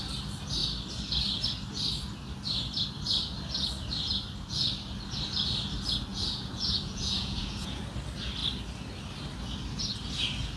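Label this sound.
bird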